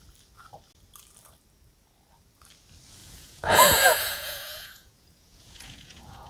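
A woman's loud, breathy vocal exhale with a wavering pitch about three seconds in, as she bites into a piece of fried chicken, followed by soft chewing.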